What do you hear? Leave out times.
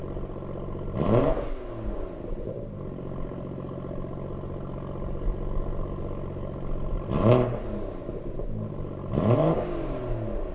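BMW M140i's turbocharged B58 straight-six cold-starting with both exhaust resonators deleted.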